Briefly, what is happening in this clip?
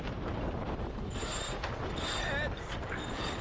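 Wind buffeting the microphone over the rush of water along the hull of a J/111 sailboat under way.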